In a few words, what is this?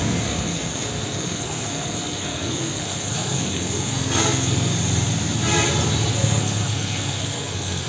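machinery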